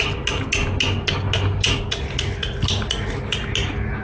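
A quick run of sharp clicks, about four a second, stopping near the end.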